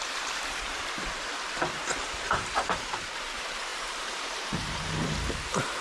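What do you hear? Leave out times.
Creek water running steadily, with a few sharp wooden knocks and thumps as lumber is handled.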